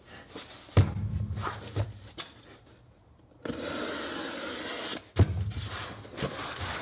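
Cardboard shipping box handled on a wooden workbench: a knock about a second in, a steady rasp of cardboard for about a second and a half midway, then the box set down with a thump.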